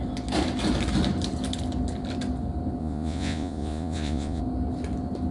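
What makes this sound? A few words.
snack packet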